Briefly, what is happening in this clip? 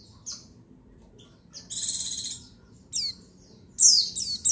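Female white-eye (pleci) calling.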